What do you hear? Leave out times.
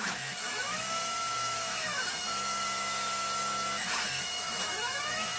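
Stepper motors of a CNC machine driving a pyrography pen, whining in arcs of pitch that rise, hold and fall as the axes speed up and slow down.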